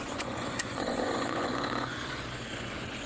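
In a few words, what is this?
outboard motor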